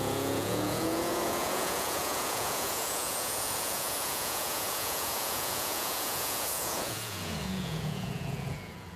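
Pro Mod drag car launching and making a full-throttle pass. The engine revs up, then runs at a loud, steady roar with a high whine that climbs in pitch. About seven seconds in, the roar drops away with a falling pitch and fades.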